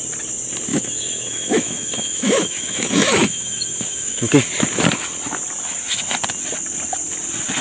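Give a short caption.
Steady high-pitched drone of forest insects.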